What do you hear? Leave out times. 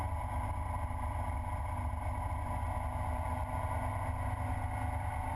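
Ural sidecar motorcycle's flat-twin engine running steadily at cruising speed on the road.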